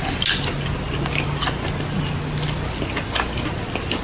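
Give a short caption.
Close-miked chewing of fried chicken: soft, irregular mouth clicks and smacks.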